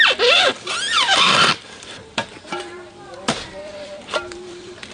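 A machete chopping into a felled coconut palm trunk, with a few sharp separate strikes in the latter half. High rising-and-falling squealing calls repeat over the first second or two.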